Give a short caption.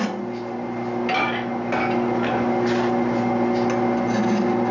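Wood lathe running with a cutting tool scraping into the spinning wood, deepening the cut.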